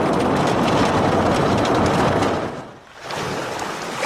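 Heavy rain pelting the windows and roof of a van, heard from inside as a loud, dense crackle for about three seconds. Then it drops away and waves wash over a pebble beach near the end.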